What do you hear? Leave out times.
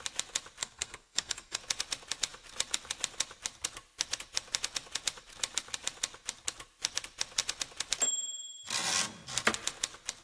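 Manual typewriter keys clacking in fast, uneven strokes.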